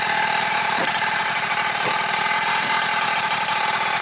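TMR Performance 49cc two-stroke reed-valve engine with a prototype expansion pipe, in a Primal RC Raminator large-scale RC monster truck, idling steadily.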